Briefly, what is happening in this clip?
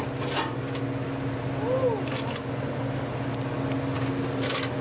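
Coins clinking and rattling as they are handled during a collection from a soda vending machine's coin box, over a steady low hum.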